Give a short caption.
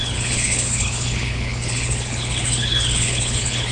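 Birds chirping over and over in short arched notes.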